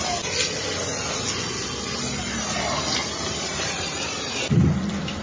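Water hose spraying onto a foam-covered car body, a steady hiss of water. About three-quarters of the way in it breaks off with a single thump and the sound turns quieter.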